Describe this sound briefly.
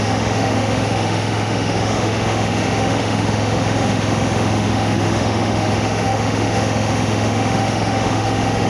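Engine of a Smithco riding bunker rake running steadily as the machine rakes a sand bunker, a constant low hum with a steady higher tone over it.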